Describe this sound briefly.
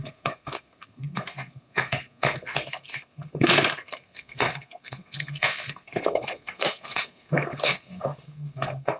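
Hockey card packs being torn open and their wrappers crinkled, with cards handled between them.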